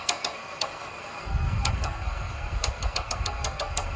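Small tactile push-button on a Dr. Heater DR968 infrared space heater's bare control circuit board, clicking again and again as it is pressed to step the temperature setting up. Some presses are single and some come in quick runs. A low rumble joins about one and a half seconds in.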